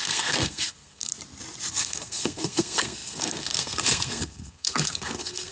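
A cardboard shipping box being cut and pulled open by hand, with irregular scraping, tearing and rustling of cardboard and knocks of handling, one sharp knock about half a second in.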